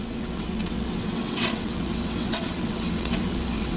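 Cumin and coriander seeds, with a cinnamon stick and cardamom pods, sizzling faintly in a little oil in a nonstick frying pan, with a few soft ticks from the seeds, over a steady low hum.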